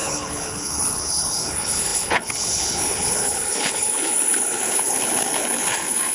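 Radio-controlled BAE Hawk scale model jet landing and rolling out on the runway. Its engine gives a steady high whine over a rushing hiss, with one sharp knock about two seconds in.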